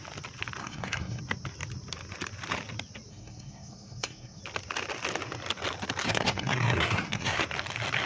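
Plastic instant-noodle packet crinkling and rustling as the noodle block is worked out of it, busiest in the second half. A steady high insect drone runs underneath.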